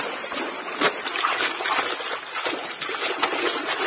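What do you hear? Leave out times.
Water pouring and splashing through a pond's drain outlet as the pond is drained, with a hand splashing in the flow.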